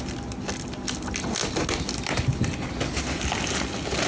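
Plastic shipping bag rustling and crinkling as it is handled, with a few sharp crackles about one and a half to two seconds in.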